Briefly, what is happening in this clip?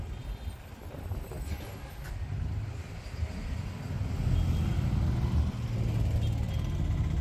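Road traffic: a steady low engine and road rumble, with buses, cars and motorbikes passing several times and swelling louder as each goes by.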